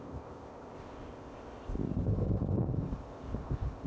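Wind buffeting the phone's microphone outdoors: a low rumbling burst about halfway through, then a few short low thumps.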